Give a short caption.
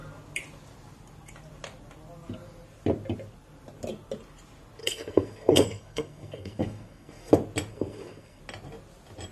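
Small metal electric disc horns being picked up, knocked together and set down on a wooden tabletop, with test-lead clips handled: a run of irregular clacks and knocks.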